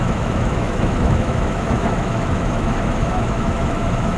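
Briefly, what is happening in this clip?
Cabin running noise of a KRL commuter electric train, an ex-JR 205 series, rolling steadily along the track.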